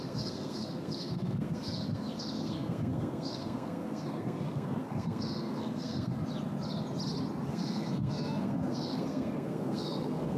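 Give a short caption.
Small birds chirping in quick runs of short high notes, again and again, over a steady low background noise.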